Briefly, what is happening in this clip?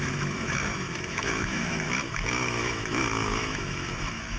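Dirt bike engine being ridden hard off-road, its pitch climbing and dropping over and over as the throttle opens and closes and the rider shifts gears.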